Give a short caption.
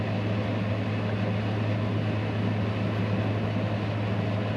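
Steady low hum with a constant background hiss that does not change.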